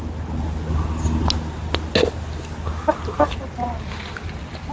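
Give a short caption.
Chickens clucking.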